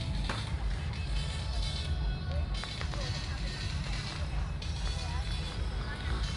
Zhongshan N. Rd., Tamsui Dist. - Traditional temple festivals
Traditional temple festivals, Firecrackers
New Taipei City, Taiwan, 21 June